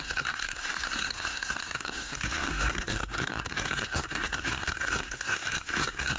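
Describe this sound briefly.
Fast shallow water rushing down a corrugated metal culvert pipe as people wade through it. A steady rush runs under many irregular knocks and splashes.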